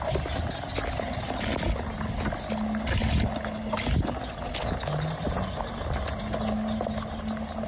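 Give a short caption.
Footsteps sloshing and splashing through shallow water and mud on a wet grassy path, with irregular knocks and splashes.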